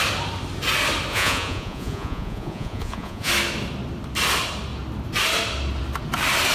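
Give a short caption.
Hand screwdriver turning small screws in a projector's plastic housing, a short gritty rasp with each twist.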